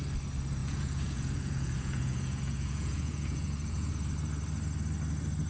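Outdoor woodland ambience: insects chirring steadily with a fast, even high-pitched pulse over a low, steady rumble.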